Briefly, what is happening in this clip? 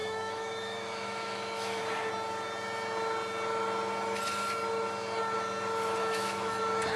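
Vacuum cleaner running with a steady motor whine, its hose nozzle pressed and moved over a dusty round filter.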